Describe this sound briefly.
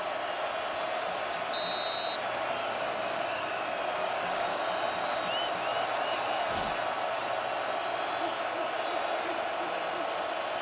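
Large stadium crowd noise, a steady roar of many voices before the snap.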